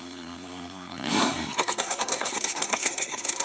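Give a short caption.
Engine-like revving sound as a small toy car is pushed across a quilt.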